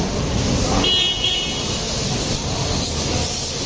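A vehicle horn gives one short toot about a second in, over the steady hiss of car-wash water spray.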